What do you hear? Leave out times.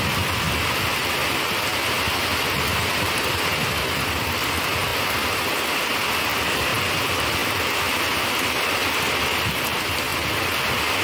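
Steady rain falling, a constant even hiss, with an uneven low rumble underneath.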